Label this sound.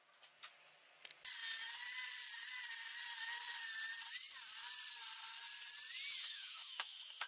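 angle grinder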